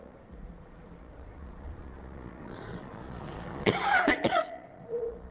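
An elderly man coughing into a close stand microphone: a short burst of two or three harsh coughs about four seconds in, after a pause.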